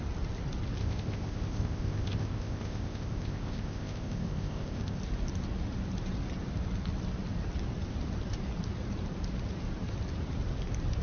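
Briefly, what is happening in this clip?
Steady rain ambience: an even hiss of rainfall with scattered drop ticks, unchanging throughout.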